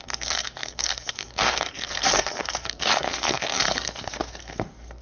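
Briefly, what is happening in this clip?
Foil trading-card pack wrapper crinkling and tearing as it is opened and handled, in several bouts of crackling with sharp clicks and short pauses between them.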